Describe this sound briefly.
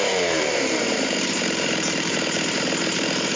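Stihl 066 Magnum two-stroke chainsaw, ported for a West Coast build with raised compression and enlarged ports, running through an open buckshot muffler.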